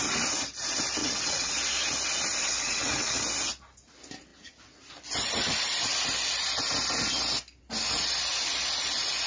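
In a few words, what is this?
spray can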